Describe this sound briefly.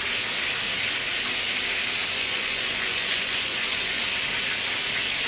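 Steady, even hiss that does not change.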